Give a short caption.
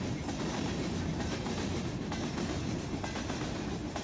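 Covered hopper cars of a long freight train rolling past close by: a steady rumble of steel wheels on rail with a regular clickety-clack.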